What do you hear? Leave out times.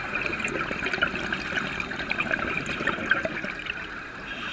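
Scuba diver breathing through a regulator underwater.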